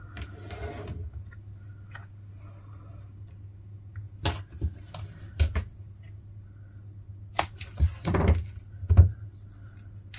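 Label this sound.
craft tools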